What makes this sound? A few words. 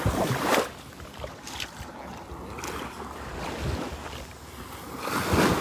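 waves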